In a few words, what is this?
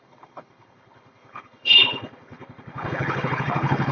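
engine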